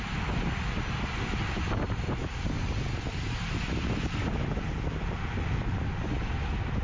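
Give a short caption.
Wind buffeting an action camera's microphone on a road bike moving at about 30 mph: a loud, steady rush of noise heaviest in the low end.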